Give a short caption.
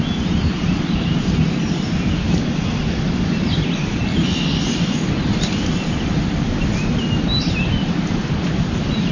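Many birds chirping and singing in short scattered phrases over a steady low rushing of rain falling in the woods.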